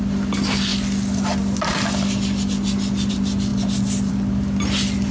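Hands rubbing a coarse salt, black pepper and bay leaf mix into split raw mackerel on a plastic cutting board: soft scratchy rubbing in short spells, with one sharp tap a little under two seconds in. A steady low hum runs underneath.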